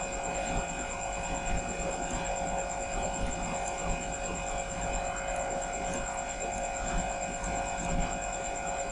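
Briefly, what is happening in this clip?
Steady electrical hum with a thin high whine, the background noise of the recording setup, broken now and then by brief faint clicks or knocks.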